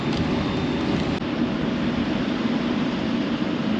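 Steady rushing noise of wind and a large wind turbine turning close overhead.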